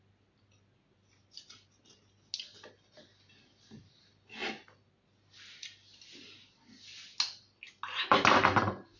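Kitchen knife sawing through the crust of a freshly baked cake, with short crackly scrapes and taps on the board. About eight seconds in comes a louder scraping rush, about a second long.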